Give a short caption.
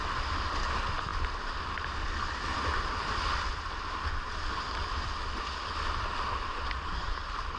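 Rushing whitewater of a river rapid heard from a kayak, a steady roar of churning water with a low rumble of wind buffeting the microphone.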